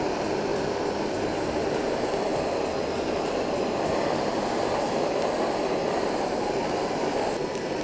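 Handheld gas blowtorch burning with a steady hiss of flame as it singes the hair off raw pork belly skin.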